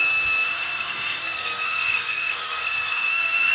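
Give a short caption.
Cordless drill running steadily with a long 3/4-inch, 18-inch bit, boring a hole straight down into the ground for an anchor spike.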